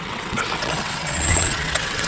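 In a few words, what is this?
bus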